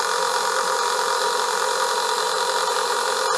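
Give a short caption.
Atlas metal lathe running steadily while a 7/64-inch drill bit bores through an aluminum blank: an even machine hum with several steady high tones.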